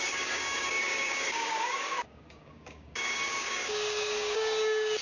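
A Stihl chainsaw cuts into a wooden carving. About two seconds in there is a brief break, and then a different hand-held power carving tool runs with a steady whine that rises a little in pitch and level near the end.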